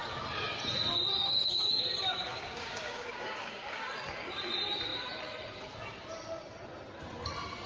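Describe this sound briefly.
Many voices talking at once, echoing in a large gymnasium, with basketballs bouncing on the hardwood floor.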